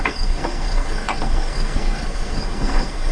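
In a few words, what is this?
insect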